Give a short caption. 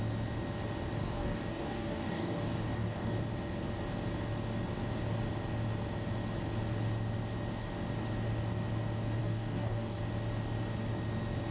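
Aeroprakt A22-LS Foxbat's engine and propeller running steadily in flight, heard from inside the cabin: an even drone with a low hum that swells and fades slightly.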